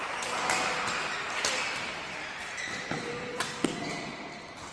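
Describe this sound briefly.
Badminton doubles rally: sharp racket hits on the shuttlecock and short squeaks of court shoes, echoing in a large hall.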